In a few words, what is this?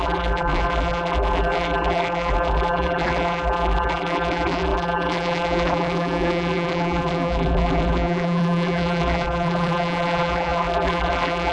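passenger train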